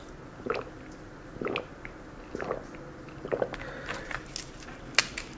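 Close-miked eating sounds: crab leg shells cracking and snapping as they are broken apart by hand, among soft chewing and mouth noises, with a sharp crack about five seconds in.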